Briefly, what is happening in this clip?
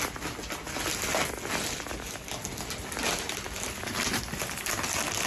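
Plastic courier mailer bag crinkling as it is torn open by hand and the plastic-wrapped item inside is pulled out, irregular rustles and rips throughout.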